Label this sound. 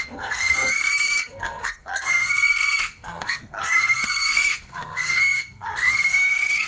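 pig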